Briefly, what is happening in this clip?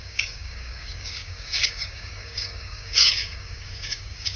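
A dog biting into and chewing a raw apple.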